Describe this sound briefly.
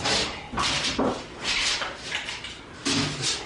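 Irregular knocks, clatters and rustles of hands-on work with wire and tools overhead.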